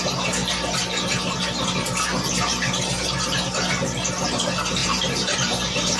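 Aquarium air bubbling: a steady stream of air bubbles rising from the sponge filters and fizzing and popping at the water surface, over a steady low hum.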